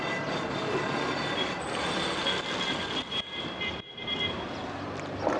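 A vehicle passing on the road close by: a steady rush of road noise with a high thin squeal in the middle of it that lasts about three seconds.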